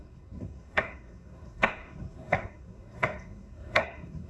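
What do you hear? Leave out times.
Kitchen knife chopping a carrot on a wooden cutting board.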